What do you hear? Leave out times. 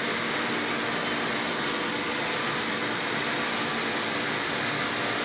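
Steady, loud noise of heavy forge-shop machinery: a constant rushing sound with several steady humming tones running through it, unchanging throughout.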